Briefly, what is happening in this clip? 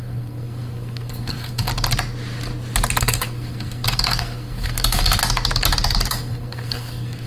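Typing on a computer keyboard with low-profile keys.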